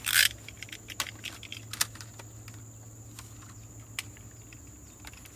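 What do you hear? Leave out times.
Irregular small clicks and crunches of a blade cable stripper ring-cutting the plastic outer sheath of a fiber optic cable.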